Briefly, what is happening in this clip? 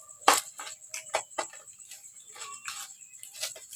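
Cats eating dry kibble from a steel bowl: faint, irregular crunching and clicking as they chew and nose the pellets.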